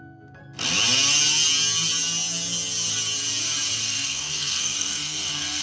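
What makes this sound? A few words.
rotary tool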